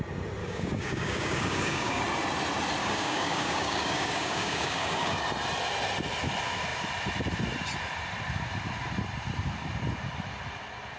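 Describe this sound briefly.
Freight train of hopper wagons rolling past over the level crossing.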